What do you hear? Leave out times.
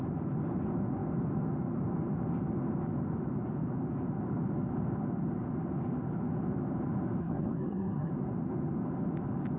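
Steady drone of an airliner cabin in cruise flight: jet engine and airflow noise heard from inside the cabin, even and unbroken, with a faint steady hum in it.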